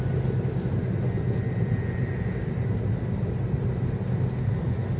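Steady low rumble and rush of an N700 series Shinkansen running, heard inside the passenger cabin.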